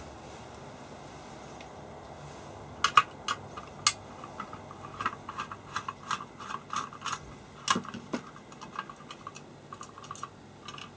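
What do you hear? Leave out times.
Scattered light clicks and taps of a small screw being worked out of a thin metal shield cover on a circuit board, with the board being handled.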